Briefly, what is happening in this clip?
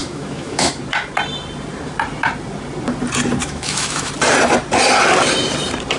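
Hands packing parcels: a plastic poly mailer rustling as it is folded, and fingers scraping across and tapping on a kraft cardboard box while smoothing on a label and a sticker, with many short sharp taps and clicks throughout.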